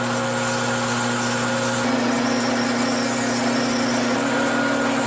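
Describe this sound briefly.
Metal lathe turning an aluminium bar, running steadily with a hum and a hiss as the tool cuts. The sound changes abruptly several times.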